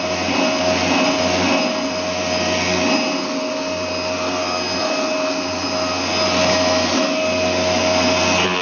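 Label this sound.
vacuum cleaner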